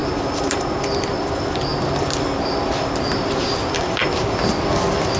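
Paper diary pages turned by hand: faint rustling with two sharper taps, about half a second in and about three and a half seconds in. A faint high chirp repeats in short dashes in the background.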